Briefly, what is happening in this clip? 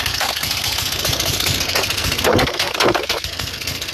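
Tecumseh flathead engine on a homemade minibike running with a rapid, choppy beat.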